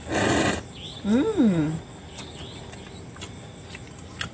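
Crickets chirping steadily in the night background. About half a second in comes a short, loud breathy hiss, and after it a brief wordless vocal sound that rises and falls.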